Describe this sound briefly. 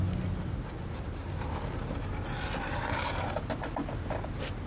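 Wooden boards being handled and marked up.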